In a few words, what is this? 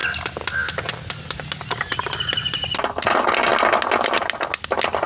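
pomegranate seeds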